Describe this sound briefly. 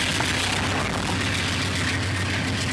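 Double-stack intermodal freight cars rolling past, wheels clicking over the rail joints.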